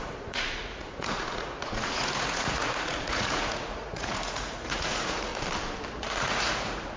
international conference - PS
(1oo years)